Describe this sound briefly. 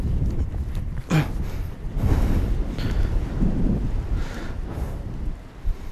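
Wind rushing over the microphone of a paraglider pilot in flight, a loud, uneven low rumble that rises and falls with the gusts of airflow.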